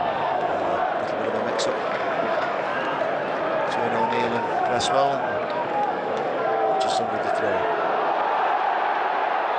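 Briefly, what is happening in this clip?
Football stadium crowd noise: a steady mass of voices with a wavering, drawn-out chant running through it. Occasional sharp knocks of the ball being kicked cut through.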